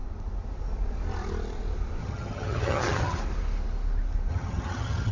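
Oil tanker truck's engine and road noise heard inside the cab: a steady low rumble, with a louder rushing swell about two and a half seconds in as traffic goes by.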